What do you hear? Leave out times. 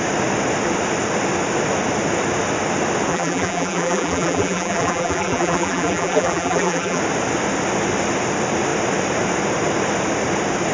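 Waterfall in heavy flow pouring into a plunge pool.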